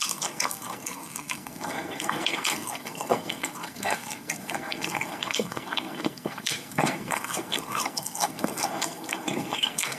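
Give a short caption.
Close-miked eating of fried chicken legs: chewing and biting through the crisp breading and meat, heard as many irregular sharp crackles and clicks.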